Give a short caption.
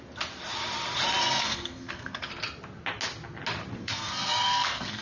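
Impact wrench spinning lug nuts onto a car wheel in about five short whirring bursts, with sharp clicks and knocks between them as the socket moves from nut to nut. The wrench is set low, just to snug the nuts before they are torqued by hand.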